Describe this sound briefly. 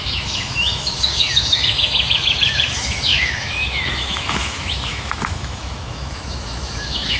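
Songbirds singing.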